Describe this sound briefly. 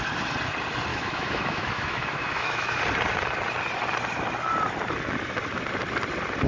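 A TVS Apache motorcycle's single-cylinder engine running steadily while riding, mixed with wind rushing over the microphone.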